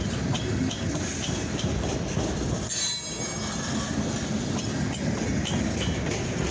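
Freight train's covered hopper cars rolling past close by: a steady rumble of steel wheels on rail with repeated clacking. A brief high-pitched sound comes about two and a half seconds in.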